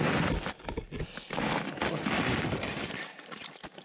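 Snow crunching and handling noise as a person kneels in the snow at an ice-fishing tip-up and grabs it: irregular bursts, heaviest at first, fading away after about three seconds.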